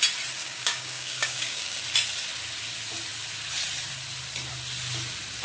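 Taro-leaf curry sizzling in a hot kadhai over fresh tempering, a steady hiss, with a spoon knocking against the pan five times while it is stirred. A faint low hum runs underneath.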